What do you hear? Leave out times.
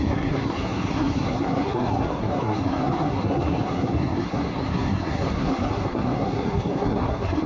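Hidromek HMK310 33-tonne crawler excavator's diesel engine running with its hydraulics working through a truck-loading cycle.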